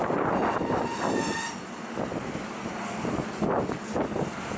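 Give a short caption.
Freight train of tank wagons and container wagons rolling past.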